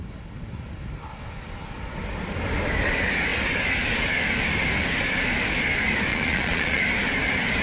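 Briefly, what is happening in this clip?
Frecciarossa high-speed electric train passing close by at speed.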